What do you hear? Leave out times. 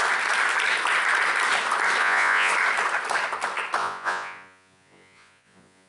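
Audience applauding.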